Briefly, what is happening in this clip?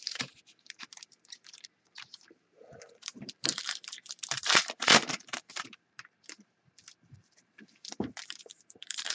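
Foil wrapper of a trading-card pack being torn open and crinkled by hand, in several bursts of crackling and tearing with short pauses between.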